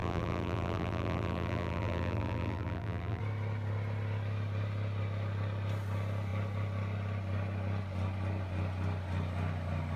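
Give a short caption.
M920 6x6 semi-tractor's diesel engine running steadily under load as it pulls across a field, a constant low drone.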